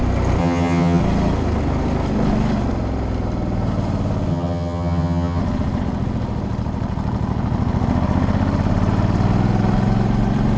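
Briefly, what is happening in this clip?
Suzuki V-Strom 650's V-twin engine running on a gravel track, its pitch rising and falling as the throttle opens and closes, easing off briefly a few times. A constant rush of wind and tyre noise runs underneath.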